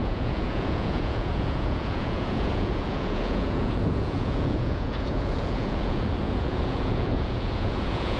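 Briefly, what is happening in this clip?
Steady wind rumbling on the microphone, with the low drone of a boat engine and the wash of water underneath.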